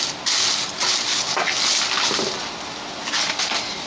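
Paper envelopes being rustled and shuffled by hand, in irregular crinkling bursts with a sharp click about one and a half seconds in.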